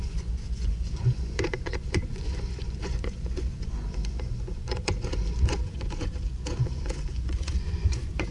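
Scattered clicks and scrapes of gloved hands handling a rubber pipe coupling and its metal band clamp on ABS sewer pipe, over a steady low rumble.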